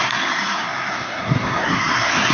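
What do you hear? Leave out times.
Wind blowing across the microphone.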